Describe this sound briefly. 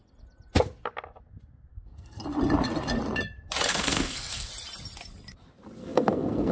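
Filled balloons and plastic bottles dropped onto paving, bursting and splashing on impact: about six separate sudden hits, some sharp cracks and some longer wet splashes.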